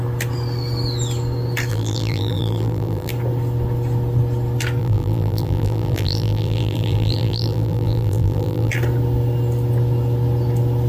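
Small birds chirping a few short, sweeping calls, once about half a second in and again past the middle, over a steady low hum with scattered light clicks.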